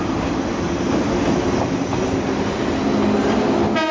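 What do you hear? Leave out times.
JR 485-series electric multiple unit pulling out and running past, with a steady low hum of its running gear.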